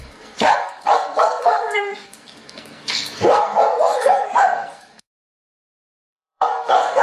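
A dog barking in quick runs of short barks, three runs in all, with a dead-silent gap of about a second and a half just past the middle.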